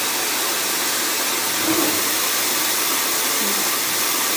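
Steady, even hiss of a machining centre running while a tap backs out of a threaded hole in steel. It does not change as the tap leaves the hole.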